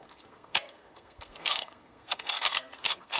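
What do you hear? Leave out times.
Sharp metallic clicks and clacks of a shotgun being handled by hand, its action worked and shells taken out.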